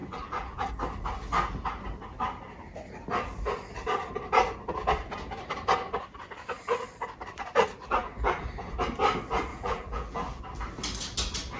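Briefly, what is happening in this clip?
Golden retriever panting steadily and rhythmically as it moves about the room searching.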